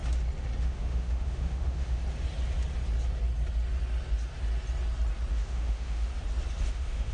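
Isuzu Elf campervan driving along the road, heard from inside the cab: a steady, loud low rumble of engine and road noise.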